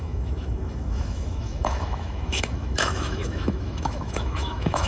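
Pickleball paddles striking a hard plastic ball in a rally: sharp, hollow pops, the loudest about two seconds in, another a second later, and a quick pair near the end, with fainter taps in between.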